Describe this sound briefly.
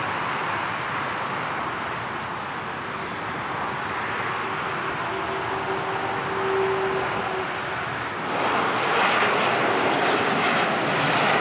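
Jet airliner engines at an airport.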